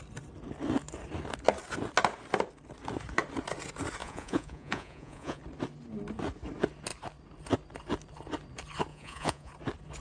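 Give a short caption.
Close-up crunching and chewing of shaved ice: a dense, irregular run of sharp crunches as mouthfuls are bitten and chewed.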